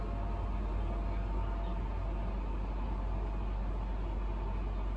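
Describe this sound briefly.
Steady running rumble of a Queensland Rail electric suburban train, heard from inside the carriage.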